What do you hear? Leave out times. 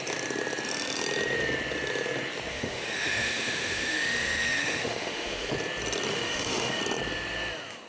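Electric hand mixer running with a steady, slightly wavering whine as its beaters whip chocolate frosting made with icing sugar and cocoa powder in a glass bowl.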